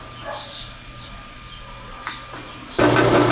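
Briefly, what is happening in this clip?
A few sharp knocks.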